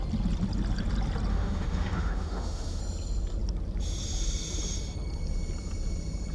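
Scuba diver breathing through a regulator, with hissing inhalations and bubbly exhalations, over a steady low underwater rumble.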